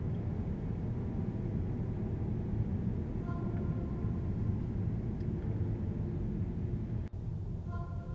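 Car engine and tyre noise heard inside the cabin, a steady low rumble while driving along a narrow lane, with a momentary dropout about six and a half seconds in.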